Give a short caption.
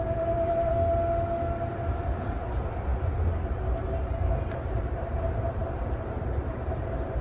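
Siemens S200 light rail car of Calgary's C-Train running at speed: a steady low rumble of wheels on rails, with a whine that swells, fades and comes back.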